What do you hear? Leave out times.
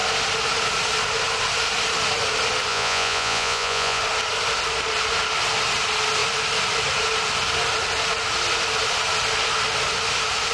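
Natural gas escaping under pressure from a ruptured valve and burning as a jet of flame: a loud, steady rushing hiss with a steady tone under it.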